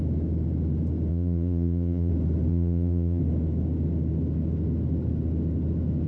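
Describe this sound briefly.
Steady, unchanging drone of an airplane in flight, heard inside the passenger cabin: deep, even engine and airflow noise.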